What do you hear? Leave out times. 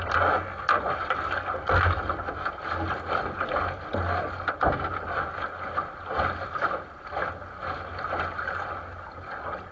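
Water rushing and splashing along the hull of a 470 sailing dinghy under way, with several sharp knocks from the hull and its fittings.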